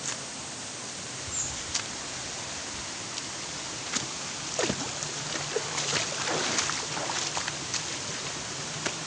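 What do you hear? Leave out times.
Steady rush of flowing water.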